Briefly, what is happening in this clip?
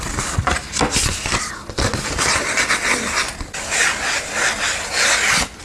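Rubbing and scratching on an object's surface in a run of short strokes with small taps, made as ASMR trigger sounds.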